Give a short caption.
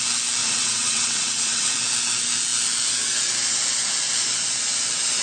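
High-voltage spark gap firing continuously, a loud steady hiss with a faint low hum underneath, as it powers a homemade corona motor.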